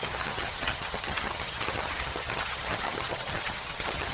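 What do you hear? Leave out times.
Steady rain falling on a tent's fabric: a dense, even patter of many small drops that does not change.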